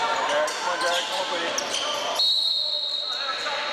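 Players' voices and shouting over shoes scuffing and a ball bouncing on a hardwood court, then a referee's whistle sounds one long, steady blast about two seconds in, stopping play.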